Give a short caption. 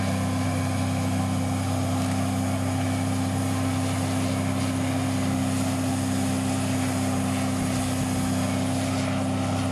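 John Deere 8800i self-propelled forage harvester working under load, chopping whole-crop rye, with the engine and chopper giving a steady, even drone, mixed with the tractor and trailer running alongside.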